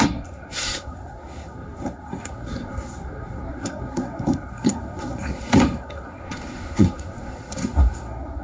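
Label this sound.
circuit breaker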